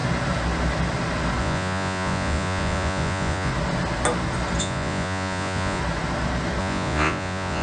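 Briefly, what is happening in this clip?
Steady machine hum.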